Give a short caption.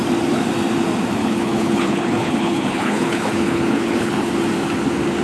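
JCB 3DX backhoe loader's diesel engine and hydraulics working under load with a steady drone.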